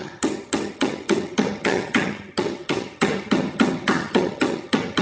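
Steel claw hammer rapidly driving a nail into plywood, a steady run of sharp blows at about three or four a second.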